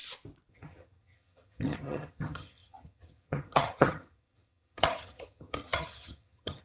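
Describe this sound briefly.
Stainless-steel mixing bowl being handled and tipped as bread dough is eased out onto a floured wooden worktop: a string of irregular scrapes, knocks and light metal clinks, with soft pats of hands on the dough.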